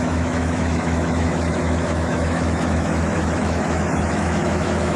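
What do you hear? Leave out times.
Small tracked rice combine harvester working in a paddy field: its diesel engine and threshing machinery run steadily under load as it cuts and threshes the crop.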